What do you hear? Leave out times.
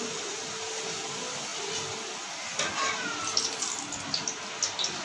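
Hot oil sizzling steadily with a luchi deep-frying in a steel kadai.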